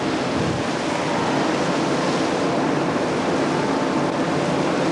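Steady rush of sea waves along a ship's side, with wind buffeting the microphone and a low steady hum underneath.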